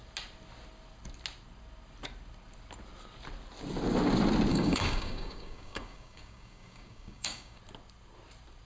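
A sliding glass patio door rolled open along its track: about a second of rolling rumble ending in a sharp clunk. A few light clicks come before and after.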